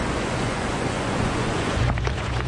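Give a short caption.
Steady rush of flowing water.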